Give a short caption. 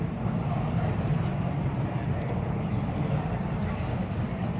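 Congregation chatting in pairs and small groups: a steady hubbub of many overlapping voices, with no single voice standing out.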